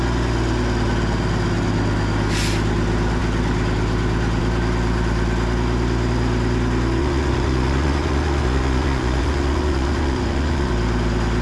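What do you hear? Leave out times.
Heavy truck's diesel engine running steadily.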